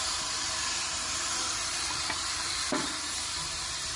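Steam tank locomotive (1956 Fablok-built PKP class TKp 0-8-0T) standing in steam, giving off a steady hiss, with two sharp knocks about two and two and a half seconds in.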